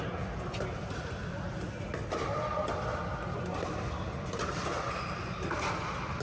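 Pickleball rally: a hard plastic ball popping off paddles in sharp, irregular knocks about once a second, with voices talking in the background.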